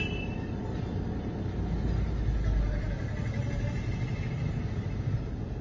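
Steady low rumble of a car and street traffic heard from inside the car's cabin, swelling briefly a couple of seconds in.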